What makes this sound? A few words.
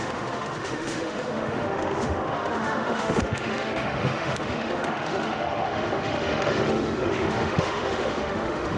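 tractor engine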